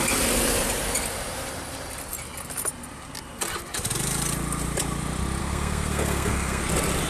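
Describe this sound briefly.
Road and traffic rumble.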